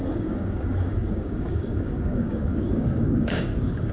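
A single sharp crack about three and a half seconds in, from a Tomb of the Unknown Soldier guard's drill during the changing of the guard, over steady low outdoor background noise.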